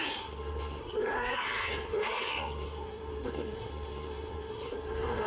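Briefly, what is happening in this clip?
Domestic cat meowing.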